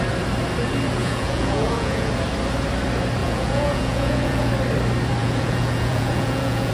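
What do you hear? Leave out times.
Steady low hum of a large engine repair shop floor, machinery and ventilation running, with faint voices in the distance.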